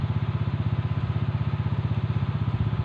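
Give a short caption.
A steady, unchanging motor drone, like a small engine running at a constant speed, with a few faint clicks over it.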